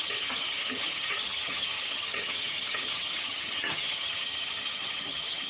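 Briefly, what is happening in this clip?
Sliced onions frying in hot oil and ghee in a metal pressure cooker.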